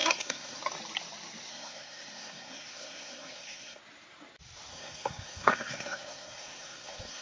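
Water splashing and sloshing in a steel bowl as cut fish pieces are washed by hand, with brief clusters of sharp splashes and knocks near the start and again past the middle.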